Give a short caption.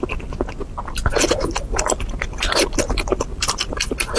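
Close-miked chewing and crunching of spicy seafood, with many irregular wet mouth clicks.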